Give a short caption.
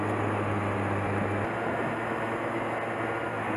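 Street go-kart's small engine running at road speed, heard from on board, with wind blowing on the microphone.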